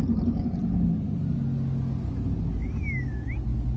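A 2012 GMC Sierra 1500 pickup's V8 running at low revs through an aftermarket exhaust, a steady deep rumble as the truck rolls slowly.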